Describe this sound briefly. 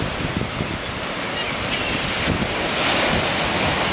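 Surf and churning white water rushing steadily, with wind buffeting the microphone.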